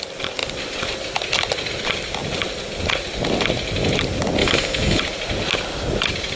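Footsteps of a person walking briskly over sandy, gritty concrete, about two steps a second. Each step comes with a sharp click, the loudest about five and a half seconds in.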